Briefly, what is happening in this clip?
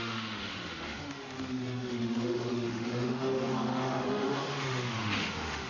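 Citroen C2 rally car's four-cylinder engine driven hard, its pitch climbing as it revs out and dropping back again and again through gear changes and lifts.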